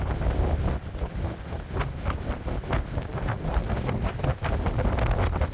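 Strong wind buffeting the microphone with a heavy, crackling rumble, over rough surf breaking along the shore.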